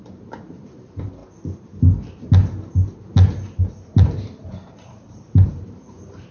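Screwdriver working a screw in the corner of a plastic licence plate holder on a van's rear door: a run of clicks and dull knocks, about six close together in the middle, with one more near the end.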